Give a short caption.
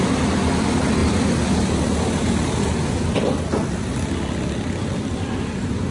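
A pack of racing go-kart engines running hard as the karts pass by, echoing in a large indoor arena.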